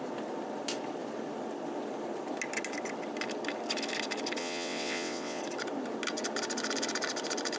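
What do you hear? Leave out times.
Hand-tool work on a car engine: scraping and small metal clicks.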